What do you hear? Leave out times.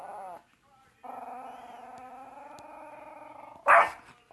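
Small dog growling in a long steady rumble.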